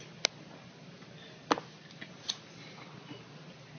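A toddler's wet lip smacks and mouth clicks while sucking on a lime slice: three short, sharp clicks spread over a few seconds against a quiet room.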